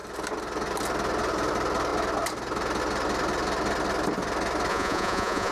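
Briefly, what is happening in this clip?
Forklift engine running steadily to drive the hydraulic pump of a log splitter mounted on its forks, with a few sharp cracks of wood splitting.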